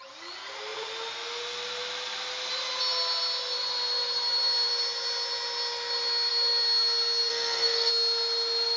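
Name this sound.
router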